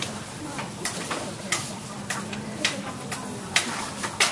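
A run of short, sharp light clicks, about two a second and roughly evenly spaced.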